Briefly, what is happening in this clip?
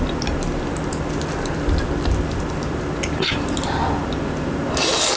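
Close-miked eating sounds: soft chewing and crunching of raw green onion and potato.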